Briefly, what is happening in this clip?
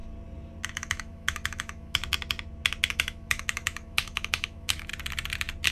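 Custom TKL mechanical keyboard with Cherry MX Hyperglide Black linear switches, an aluminium plate, o-ring mount, copper bottom and GMK keycaps.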